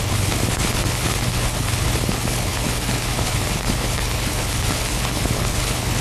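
Steady hiss and low hum with scattered faint clicks and crackles, one sharper click about half a second in: the background noise of a soundless archival film transfer, with no vehicle sound.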